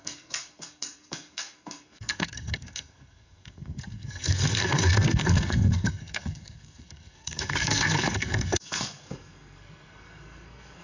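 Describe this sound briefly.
A crow bathing in a plastic basin of water: first a run of light taps.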